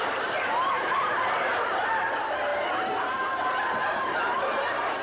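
An audience laughing steadily, many voices overlapping without a pause.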